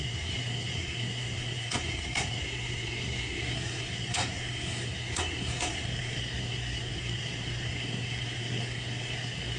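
Sony TC-K65 cassette deck's BSL capstan motor running with a steady, loud drone from bad bearings. Five sharp clicks come in the first half as the transport buttons are pressed and the mechanism engages, the loudest about four and a half seconds in.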